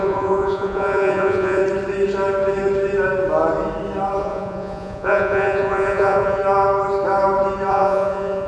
Inside the church - a priest prayer at the Mother Gods Procession day.
Project - Klangraum Our - topographic field recordings, sound objects and social ambiences